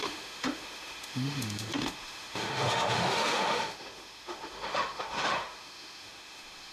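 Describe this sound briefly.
Steel ladle stir-frying chicken gizzards with onion and chili in a large metal pan.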